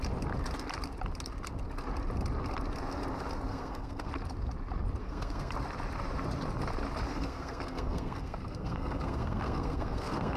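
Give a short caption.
2015 Pivot Mach 6 full-suspension mountain bike descending a rough dirt trail: continuous rolling noise and low rumble, with frequent clicks and rattles as the bike hits bumps.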